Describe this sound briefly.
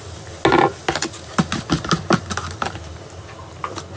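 Cola and soda being poured together into a plastic cup, fizzing faintly, with a few knocks.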